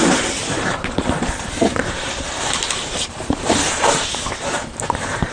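Small clicks, knocks and rustling of stacked plastic plates being wiped out with a paper towel and handled on a table.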